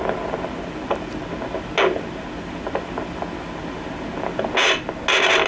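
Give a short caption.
Handheld fetal Doppler's speaker hissing steadily as its probe is pressed against a jungle boa's scales near the neck, searching for the mother's slow heartbeat.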